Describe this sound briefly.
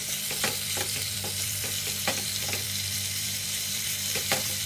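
Chicken wings sizzling in a nonstick pan, braised until half cooked, while a slotted spatula stirs them with frequent scraping clicks against the pan.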